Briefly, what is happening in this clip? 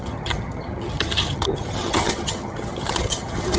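Scissors snipping through the plastic wrapping of a tightly packed bale, with the plastic crinkling and tearing between cuts; a handful of separate sharp snips come at uneven intervals.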